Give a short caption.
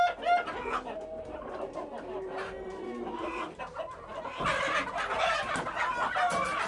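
A coop full of chickens clucking and squawking, with roosters crowing among them, as the birds are caught by hand.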